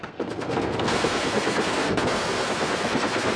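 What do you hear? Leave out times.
Automatic fire from a light machine gun.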